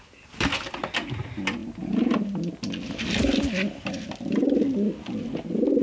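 Homing pigeons cooing, a low warbling coo repeated every second or so. A few sharp knocks and rustling come just before it, about half a second in.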